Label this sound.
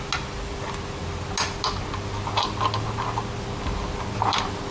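ratchet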